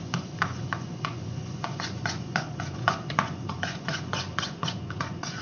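A metal spoon stirring a thick yogurt, baking soda and lemon paste in a bowl, with quick irregular clicks, about three or four a second, as it knocks and scrapes against the bowl.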